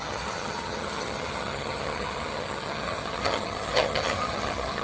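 Diesel engine of a Caterpillar wheeled excavator running steadily while it swings its arm round to load sand. Two sharp knocks come about three and a half and four seconds in, the second louder.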